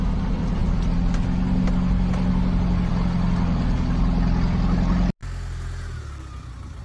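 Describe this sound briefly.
Mahindra Jeep engine running steadily while driving, heard from inside the cab, its pitch shifting a few times as the speed changes.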